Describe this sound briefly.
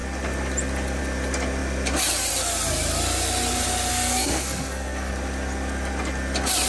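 Firewood processor running: a steady engine drone with a hydraulic tone that dips in pitch and recovers several times as the machine takes load.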